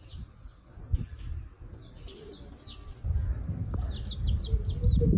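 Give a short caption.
Small birds chirping in quick, short repeated notes.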